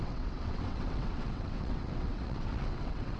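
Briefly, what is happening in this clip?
Steady wind rush on the microphone from riding a Honda Forza 350 scooter at speed, with its engine and road noise underneath.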